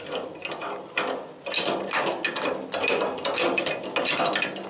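Metal clicking and rattling of hand tools and steel parts being worked at a boat's prop shaft and coupling, in quick irregular bursts.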